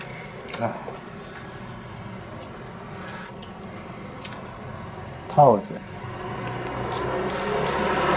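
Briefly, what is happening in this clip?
Scattered light clicks and ticks from hands handling small parts and wiring in a scooter's open front panel.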